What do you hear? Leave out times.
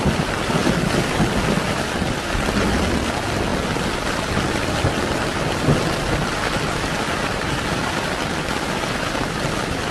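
Heavy rain falling steadily on a tent.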